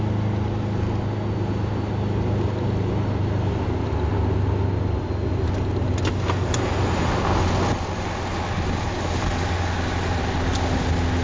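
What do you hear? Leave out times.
Subaru EJ20 flat-four engine breathing through a fully de-catted exhaust with a Fujitsubo back box, droning steadily at cruising speed as heard from inside the car.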